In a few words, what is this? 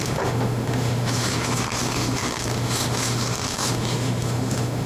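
plastic wrapper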